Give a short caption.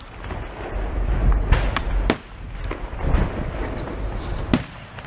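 Aerial fireworks shells bursting.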